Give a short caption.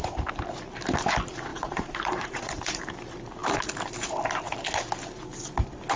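Foil trading card packs being pulled from a cardboard hobby box and set down, the wrappers crinkling, with irregular sharp knocks as packs and box are handled.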